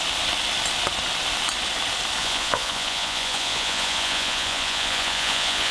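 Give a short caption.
Food sizzling steadily in a hot pan.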